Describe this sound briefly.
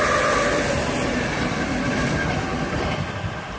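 Czech Railways class 362 dual-system electric locomotive and its passenger coaches passing at speed.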